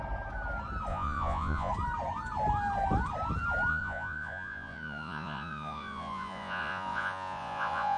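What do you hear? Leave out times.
Several emergency vehicle sirens sounding together.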